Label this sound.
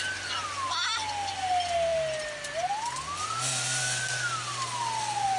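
siren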